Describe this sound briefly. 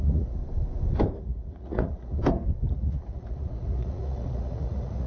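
Rear door of an Infiniti G37 sedan being opened.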